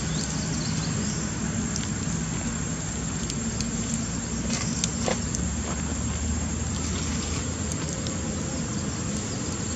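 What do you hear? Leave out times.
Steady outdoor background noise: a low rumble like distant traffic under an even hiss, with a thin steady high tone throughout and a few faint clicks.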